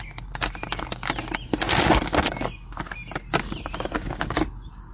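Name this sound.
plastic bag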